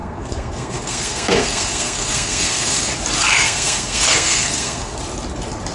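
Small kitchen handling sounds: a sharp knock about one and a half seconds in as a spice shaker is set down on a granite countertop, then faint rustling with two brief scuffs a couple of seconds later.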